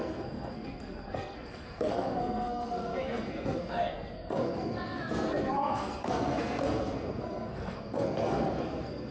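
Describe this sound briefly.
Soft tennis rally.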